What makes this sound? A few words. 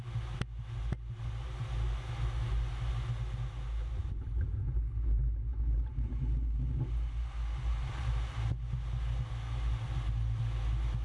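wind noise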